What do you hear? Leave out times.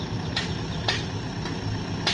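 JCB backhoe loader's diesel engine idling steadily.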